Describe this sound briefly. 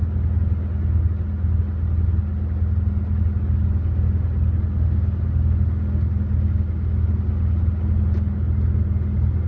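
Light aircraft's piston engine running steadily at low power, heard from inside the cabin as an even, loud drone.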